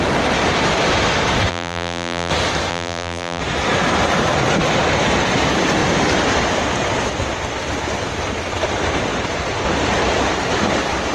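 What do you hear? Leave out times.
Sea surf washing up a sandy beach: a continuous rushing that swells and eases.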